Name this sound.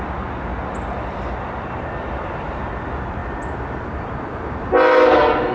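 train horn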